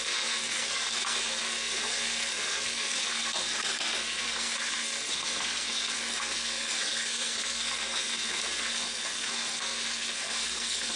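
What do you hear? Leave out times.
Red snapper pieces frying in hot oil in a wok: a steady sizzle throughout.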